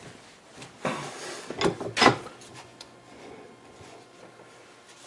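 Hand-lever press driving a Mayhew hollow punch through a sheet of Garlock gasket material: a scraping rub about half a second in, then a quick cluster of sharp knocks, the loudest about two seconds in, followed by quieter handling.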